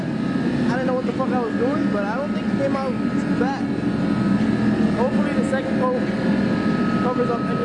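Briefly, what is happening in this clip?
Sung vocals in repeated rising-and-falling glides, over a steady low hum.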